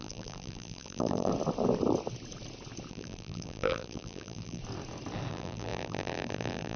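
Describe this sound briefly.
Fizzy, carbonated liquid bubbling and gurgling steadily.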